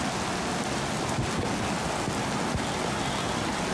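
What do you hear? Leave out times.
Rain falling steadily: a faint, even hiss with a few louder drop ticks here and there.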